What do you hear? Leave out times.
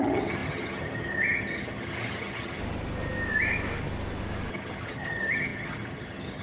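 Agitated wild eastern lowland gorillas calling.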